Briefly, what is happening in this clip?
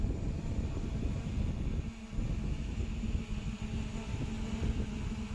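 A 7-inch FPV quadcopter's brushless motors and propellers droning. They hold one steady pitch while it hovers.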